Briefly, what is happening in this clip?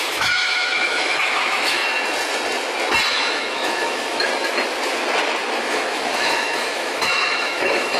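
Automatic scaffold-tube welding machine. Metal clanks and knocks as a steel tube is loaded and clamped.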